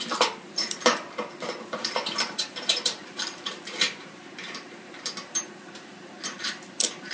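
Socket ratchet clicking in short, irregular runs, with sharper metallic clinks off the stainless steel keg, as a bolt through the keg wall is cranked tight to draw a dimple in the metal.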